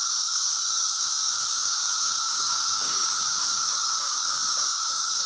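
Dense chorus of Brood X 17-year periodical cicadas calling for mates: a loud, continuous, high-pitched whine that envelops the listener, steady throughout.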